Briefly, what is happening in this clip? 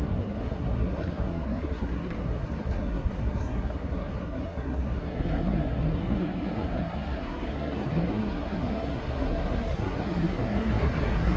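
EN57 electric multiple unit pulling away: a steady low hum while it stands.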